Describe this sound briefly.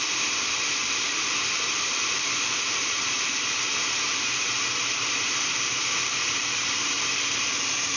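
Food processor motor running steadily at speed, its blade grinding raw chicken breast with carrot, onion and seasoning into a paste.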